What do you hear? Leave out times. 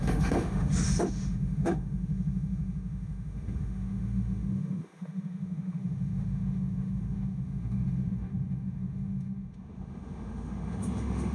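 Toyota 4Runner's 2UZ V8 engine running low and steady as the truck crawls over rock ledges.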